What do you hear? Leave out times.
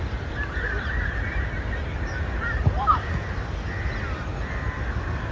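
Birds calling, many overlapping chirps.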